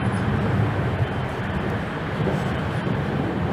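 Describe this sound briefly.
Toronto Rocket subway train running through the tunnel, heard from inside the car: a steady rumble and rattle of wheels on the track, with a faint high motor whine.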